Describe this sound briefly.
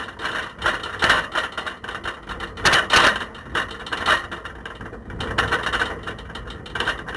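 A camera loose in a bicycle's front basket, rattling as the bike rides over the road: continual irregular knocks and clatter over steady road noise.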